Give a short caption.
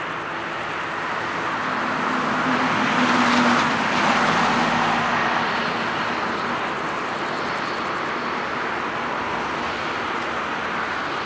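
Airbus A321-200 jet engines at taxi power, a steady distant rumble and hiss.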